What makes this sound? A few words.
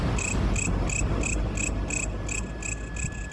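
insects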